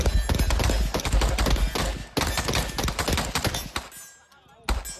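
Rapid, overlapping gunshots, several a second and irregular, as from a number of guns firing at once. The firing thins out about four seconds in, then picks up again briefly near the end.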